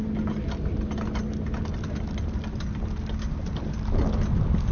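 Hoofbeats of a harness horse going at speed on the track, heard from the cart behind it as a fast run of sharp clicks over a steady low rumble. The rumble grows louder near the end.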